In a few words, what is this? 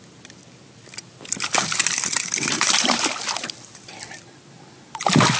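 fish splash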